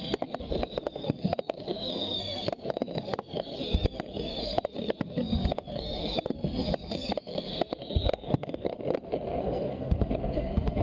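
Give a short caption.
Aerial fireworks display going off in a rapid, continuous barrage of bangs and crackles, with repeated high falling whistles through most of it.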